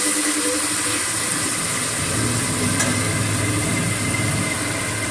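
Chopped onions sizzling in hot mustard oil in an aluminium kadai, a steady frying hiss. A low steady hum joins about two seconds in, with one light click of the metal spatula about a second later.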